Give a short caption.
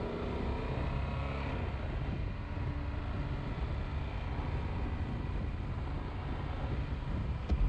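Yamaha Super Ténéré parallel-twin motorcycle engine running under way, recorded by an onboard action camera, with a heavy low rumble.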